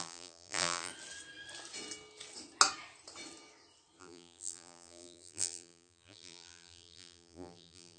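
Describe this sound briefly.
Metal spoon stirring a thick mix of flour and grated bottle gourd in a stainless steel bowl: irregular scrapes and clinks against the bowl.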